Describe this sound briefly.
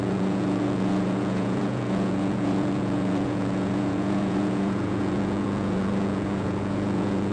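A loud, steady hum at an unchanging pitch over a constant hiss.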